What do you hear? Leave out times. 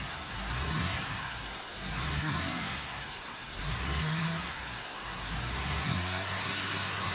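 Freshly rebuilt BMW N52B25 2.5-litre straight-six running, its engine note rising and falling over and over.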